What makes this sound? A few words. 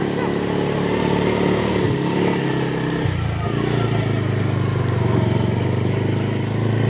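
ATV engine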